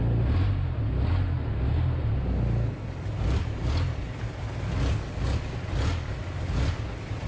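Long-tail boat engine running underway, a loud low drone that eases off slightly about two and a half seconds in. After that comes a run of short clicks, about two a second.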